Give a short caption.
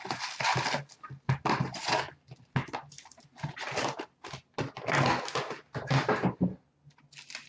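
A hockey card hobby box being torn open and its foil packs handled: irregular bursts of tearing, crinkling wrapper and rustling cardboard, broken by short pauses.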